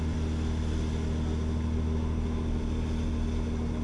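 Ferry's engine running with a steady low drone, over the rush of water in the boat's wake.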